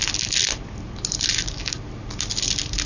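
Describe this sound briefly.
Gemstone bead bracelets handled close to the microphone: the stone beads click and grind against each other in irregular crisp bursts, with short pauses between.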